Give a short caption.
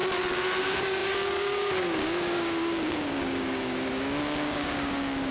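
Racing motorcycle's engine at high revs, heard from an onboard camera over wind rush.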